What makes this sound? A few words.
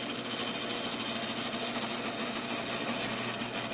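drill press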